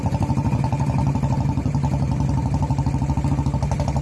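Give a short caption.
Motorcycle engines running as the bikes ride slowly over a rough, rocky dirt trail, a steady low, fast-pulsing engine sound.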